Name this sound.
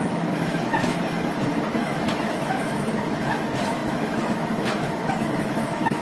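machinery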